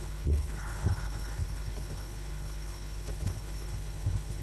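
Steady low electrical hum from a PA system, with about four soft, low thumps scattered through it.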